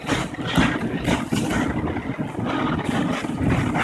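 Bare feet shuffling and scuffing on gym mats as two grapplers hand-fight standing and drive into a takedown, with a few soft knocks from footfalls and bodies colliding.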